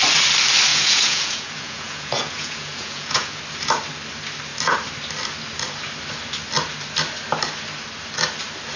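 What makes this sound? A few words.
knife chopping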